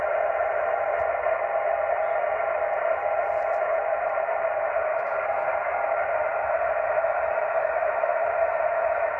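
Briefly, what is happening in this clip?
Yaesu HF transceiver in CW mode on 7.030 MHz, its speaker giving a steady hiss of band noise through the receive filter, strongest at a middle pitch, with no clear Morse keying.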